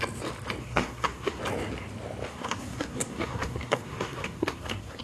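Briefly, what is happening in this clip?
Close-miked chewing of crispy fried chicken: a person's mouth working through the breading.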